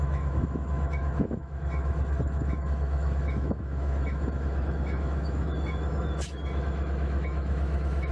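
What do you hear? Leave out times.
Metra MP36PH diesel-electric locomotive passing close, its engine running with a steady low drone over wheel and rail noise.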